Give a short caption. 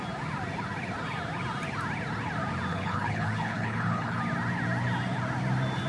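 A siren warbling quickly up and down over road traffic.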